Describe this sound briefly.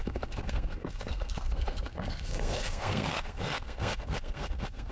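Close-miked chewing of freezer frost: a steady run of small crisp crunches.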